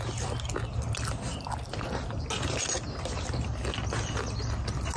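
Close-up chewing, with plastic forks clicking and scraping on paper plates in a few short, sharp sounds.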